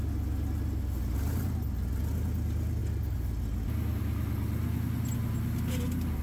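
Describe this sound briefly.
Engine of an open tube-frame off-road buggy driving through soft sand, running loud and steady with its pitch shifting up and down as the throttle is worked.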